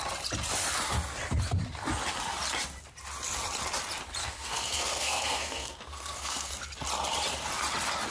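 Dry leaf litter crunching and rustling as the RC car and the person following it on foot push through a patch of leaves, with a couple of low thumps about one and a half seconds in.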